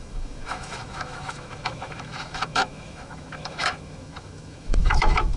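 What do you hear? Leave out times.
A rubber transmission cooler hose being worked by hand onto a barbed 90-degree fitting: on-and-off rubbing and scraping of rubber on metal, with small clicks.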